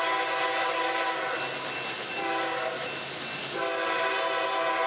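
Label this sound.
train horn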